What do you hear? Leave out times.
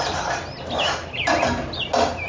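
Small birds chirping in quick, short repeated calls.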